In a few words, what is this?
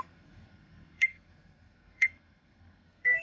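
countdown timer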